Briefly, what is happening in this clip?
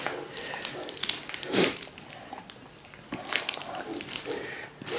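Plastic bags and paper from an opened parcel rustling and crinkling in irregular short bursts.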